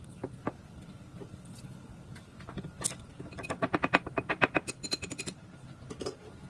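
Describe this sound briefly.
A lemon half squeezed by hand over a small dish of soy sauce: a few scattered soft clicks.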